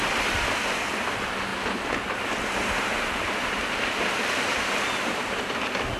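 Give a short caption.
Steady wind and sea noise, with wind on the microphone.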